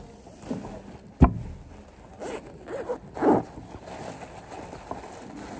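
Fabric backpack being handled: the bag's fabric rustling and its zipper being pulled, with a sharp knock about one and a half seconds in.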